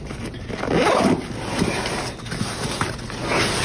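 Zipper on a side pouch of a Marom Dolphin Baloo backpack being run in a few short pulls, the loudest about a second in, with the pack's fabric rustling.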